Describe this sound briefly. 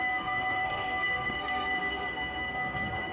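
Dutch automatic level-crossing warning bells ringing steadily as the half-barriers come down.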